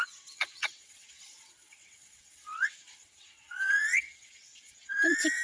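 Indian ringneck parakeet giving short, sharply rising whistled calls: one at the start, one about two and a half seconds in, and a longer rising whistle about three and a half seconds in. Near the end it breaks into a louder, longer string of calls.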